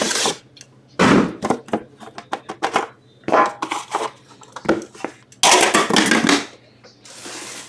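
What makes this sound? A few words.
card packaging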